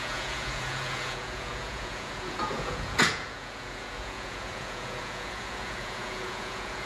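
Steel door of a shipping-container room swung open: a short scrape, then a single sharp metallic clank about three seconds in. A steady fan-like whoosh runs underneath.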